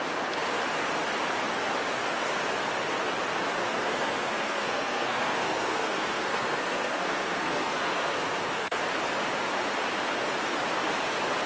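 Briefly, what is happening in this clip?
A swollen, muddy mountain river rushing through rapids: a steady, even roar of white water.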